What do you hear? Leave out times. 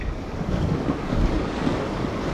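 Strong wind buffeting the microphone.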